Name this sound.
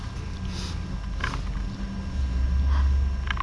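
kitten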